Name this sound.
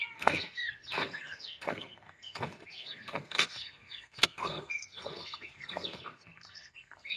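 milk squirting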